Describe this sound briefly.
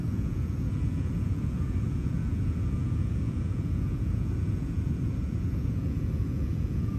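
Cabin noise inside an Airbus A321-200 airliner during its descent: a steady, even rumble of the engines and the airflow around the fuselage.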